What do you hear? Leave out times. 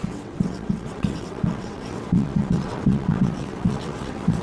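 Marker pen writing on a whiteboard.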